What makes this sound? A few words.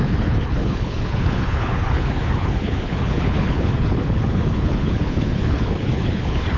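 wind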